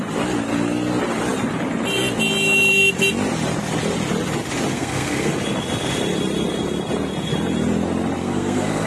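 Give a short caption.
Motorcycle engine running while being ridden, its pitch rising and falling repeatedly as it revs up and eases off.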